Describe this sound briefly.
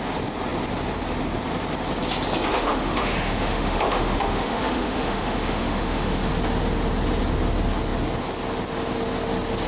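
Beam trawler's machinery running aboard: a steady engine drone with a constant hum and a continuous rattle.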